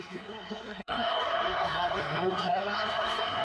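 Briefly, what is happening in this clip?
Basketball game broadcast sound: a ball dribbled on the hardwood court.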